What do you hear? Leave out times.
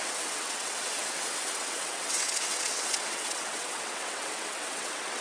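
Meat in a wire grill basket sizzling over hot charcoal.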